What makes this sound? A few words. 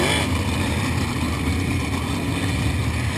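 race car engine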